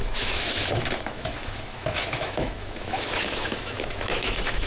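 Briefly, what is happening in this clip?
Cardboard retail box being cut open with a knife and unpacked: crinkling and rustling of packaging, with many scattered clicks and knocks as the box and its contents are handled.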